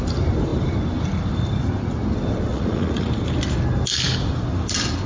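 Two sharp snaps a little under a second apart from an Umarex Glock 17 Gen3 CO2 blowback BB pistol being fired at the targets, over a steady low rumble.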